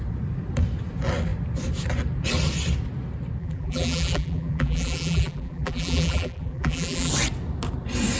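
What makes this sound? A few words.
file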